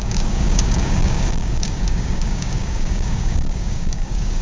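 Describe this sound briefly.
A car driving, heard from inside the cabin.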